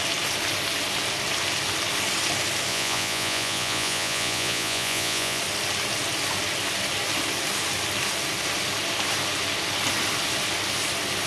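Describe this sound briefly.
Sliced onions sizzling in hot oil in a metal pan as they are stirred with a wooden spoon: a steady, even frying hiss.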